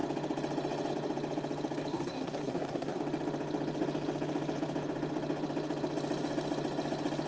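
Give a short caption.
Super 8 film projector running with a steady mechanical hum from its motor and film transport.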